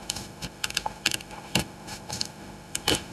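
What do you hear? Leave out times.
Tiny kitchen knife chopping green pepper on a small cutting board.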